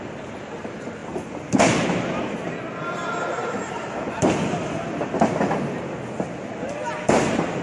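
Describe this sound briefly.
Wrestlers' bodies slamming onto a wrestling ring's mat: four sharp bangs.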